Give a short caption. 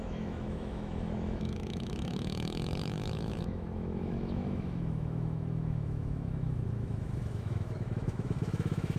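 A motorcycle engine approaching, its pitch dropping as it slows.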